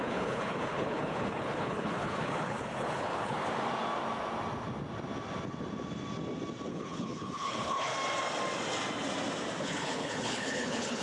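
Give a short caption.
Twin-engine jet airliners climbing out after takeoff, one after another, their engines at takeoff thrust: a steady roar with whining tones that slide down in pitch as each aircraft passes and climbs away. The sound changes abruptly a few times where one departure gives way to the next.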